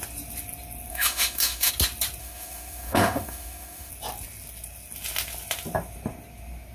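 Kitchen handling around a pot on the stove: a quick run of light clicks and clinks, then one sharp, much louder knock a little under three seconds in, and more light knocks as a glass pot lid is set on.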